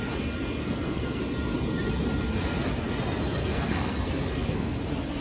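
Freight train of enclosed autorack cars rolling past: a steady, loud rumble of steel wheels on the rails.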